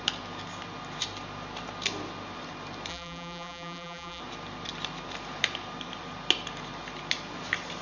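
Scattered light clicks and taps of plastic as the shell halves of a Maker Factory 3D printing pen are handled and fitted back together, over near-silent room tone.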